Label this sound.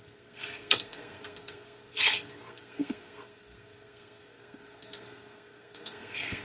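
mouse click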